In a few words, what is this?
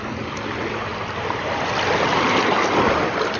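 surf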